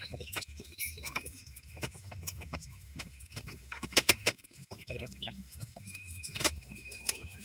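Plastic clicks, knocks and rattles of a washing machine's plastic top panel being handled and pressed back into place, with a screwdriver. The loudest cluster of sharp clicks comes about four seconds in, over a low handling rumble.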